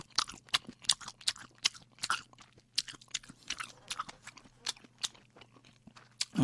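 Close-miked chewing of creamy noodles and seafood: an irregular run of short, wet mouth clicks and smacks. Near the end, a brief hummed voice sound.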